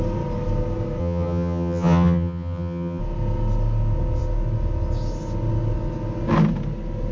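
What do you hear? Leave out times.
Caterpillar 926M wheel loader's diesel engine running steadily under load while pushing a snow plow, with a deep rumble.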